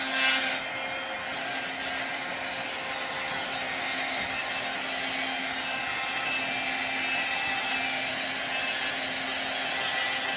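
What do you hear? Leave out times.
Handheld hot-air heat tool running steadily, a motor hum under rushing air, drying freshly applied chalk paste.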